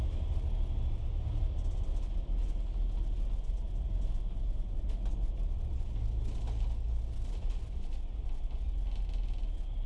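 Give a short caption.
Steady low rumble of a moving Volvo B9TL double-decker bus, heard from inside: diesel engine and road drone with a fainter hiss above it.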